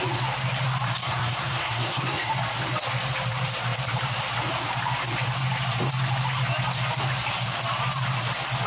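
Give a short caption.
Chicken necks simmering in a soy sauce and water adobo braise in a metal pan: the liquid bubbles steadily at the boil with small pops and crackles. A steady low hum runs underneath.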